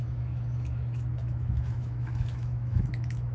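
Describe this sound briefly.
Cats crunching dry kibble from bowls: many small, irregular crunches and clicks, over a steady low hum.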